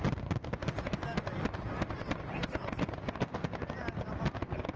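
Fireworks display at full barrage: many shells bursting at once in a dense, unbroken run of overlapping bangs and sharp cracks.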